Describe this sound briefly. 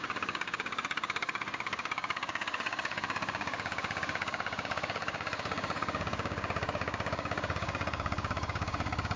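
Single-cylinder diesel engines of cage-wheeled rice-paddy tractors running steadily under load.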